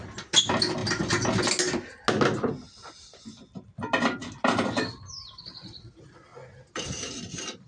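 Handling noise of pulling a pressure-washer hose off a truck-mounted hose reel: several irregular clattering, rustling bursts with metallic clinks from the reel and the hose's metal fittings.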